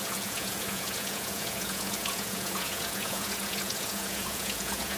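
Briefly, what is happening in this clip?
Heavy rain falling: a steady, dense hiss of water with many small ticks of drops. A steady low hum runs underneath.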